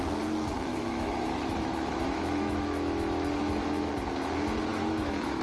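Harley drag bike's V-twin engine revving hard and held at high revs during a burnout, its rear tyre spinning on the track. The engine note wavers a little in pitch over a loud, rough noise.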